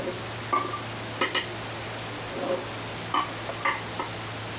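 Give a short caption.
Metal measuring cup clinking against a glass flour jar and a bread machine pan as flour is scooped and tipped in: about ten sharp, irregular clinks, with a couple of soft rustles of pouring flour between them.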